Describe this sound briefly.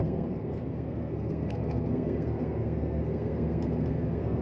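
Steady, loud drone of a large ship's machinery, a constant low hum with several steady tones, with a few faint small clicks on top.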